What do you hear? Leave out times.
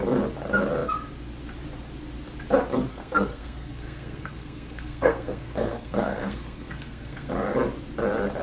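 Small puppies making short whines and little yips in scattered bursts, about a dozen over the stretch, as they beg for a treat while being taught to speak on command.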